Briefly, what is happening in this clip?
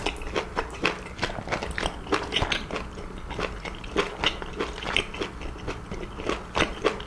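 Close-miked chewing and biting of food: a dense, continuous run of small wet clicks and crunches.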